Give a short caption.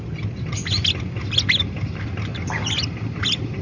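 Lovebird calling: sharp, shrill chirps scattered throughout.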